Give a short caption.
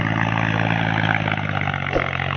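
Mahindra 265 DI tractor's three-cylinder diesel engine pulling a loaded trolley of sand.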